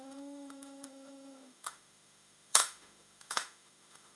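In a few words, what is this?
humming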